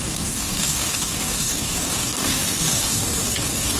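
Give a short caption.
Black grouper fillets sizzling on the hot grates of a gas grill: a steady hiss with scattered small crackles as the fish sears.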